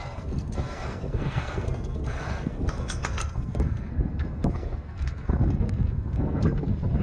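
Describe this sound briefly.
A tower climber's metal gear, such as carabiners and lanyard hooks, clinking and clanking against the steel lattice of a communications tower during the climb, with wind rumbling on the microphone.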